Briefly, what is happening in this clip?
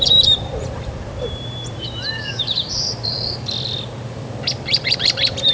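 Birds singing.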